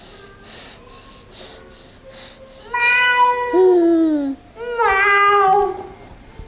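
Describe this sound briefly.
A baby's quick breathy huffs.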